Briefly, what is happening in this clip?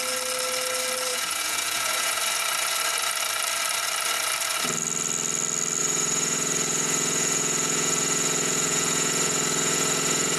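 Mini milling machine running steadily while its Arduino-controlled stepper motors drive the automatic passes of an end mill cutting the flats of a small hexagon.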